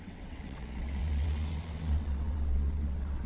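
Wind gusting over the microphone: a low buffeting rumble that swells about half a second in and eases off near the end.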